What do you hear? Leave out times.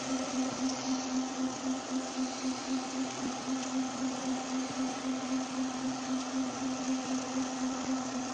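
Electric pet food extrusion machine running: a steady machine hum with a strong low tone that pulses in an even beat.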